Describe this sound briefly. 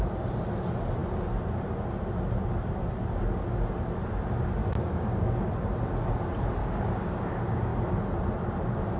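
Volvo EX30 electric car driving: steady low tyre and road rumble with no engine note.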